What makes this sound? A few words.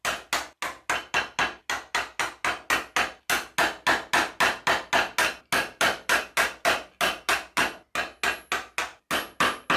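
mallet and chisel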